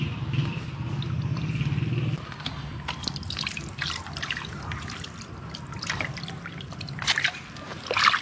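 Water poured from a plastic jug into an aluminium pot of raw fish, trickling and splashing as the fish is washed by hand. A low steady hum underneath stops about two seconds in.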